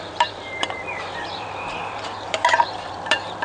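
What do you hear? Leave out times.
Metal spoon scraping coconut cream out of a tin can and clinking against the can and the metal pot in irregular taps.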